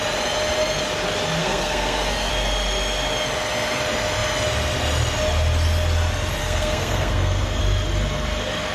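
Hydraulic pump of a radio-controlled Komatsu PC490LC excavator model whining steadily, with higher whines rising and falling as the boom and bucket move under load.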